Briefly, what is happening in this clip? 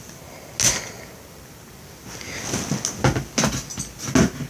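Close handling noise.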